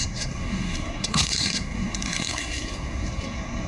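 Knocks of an ERA 2K clear-coat aerosol can struck bottom-down on a wooden 4x4 to release and activate its hardener: a sharp knock at the start and a louder one a little over a second in, followed by a brief hiss.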